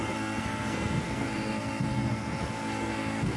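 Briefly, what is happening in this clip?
Mercury outboard motor on a mini speedboat running steadily at speed, with wind buffeting the microphone.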